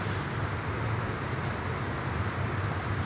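Steady rain falling, heard as an even background hiss.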